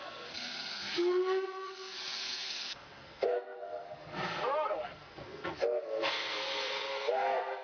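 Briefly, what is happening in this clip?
Steam locomotive whistles, one recording after another: a string of short and long blasts, most sounding several notes at once like chime whistles, some sliding in pitch as the steam comes on or off. Steam hiss runs around the blasts.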